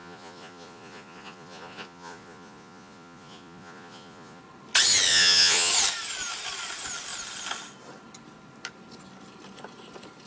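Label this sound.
band saw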